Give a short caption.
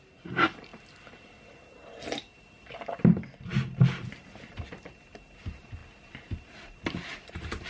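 Clicks and knocks of a drink can being handled and set down on a desk.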